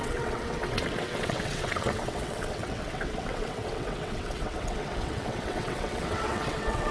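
Lote fish chops coated in egg and biscuit crumbs deep-frying in hot oil in a kadai: a steady bubbling sizzle with small scattered crackles.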